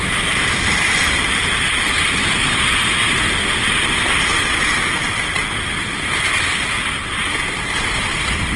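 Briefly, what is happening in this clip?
Skis hissing and scraping over groomed snow during a downhill run, with wind noise on the microphone.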